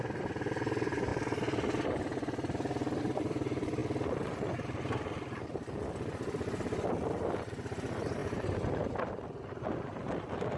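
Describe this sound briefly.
1984 Honda TRX200 Fourtrax ATV's single-cylinder four-stroke engine idling steadily.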